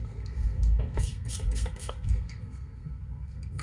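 A pump body-mist spray bottle being sprayed: a quick run of about five short hisses starting about a second in, with a few low handling bumps.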